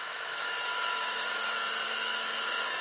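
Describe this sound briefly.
Bosch BBH214 cordless vacuum cleaner's motor winding down, its pitch falling.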